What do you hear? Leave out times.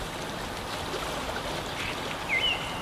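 Lakeside ambience: a steady wash of rippling lake water.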